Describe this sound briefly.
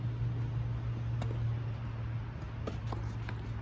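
Tennis ball being hit in a doubles rally: about five sharp pops from racket strikes and bounces, unevenly spaced, over a steady low hum.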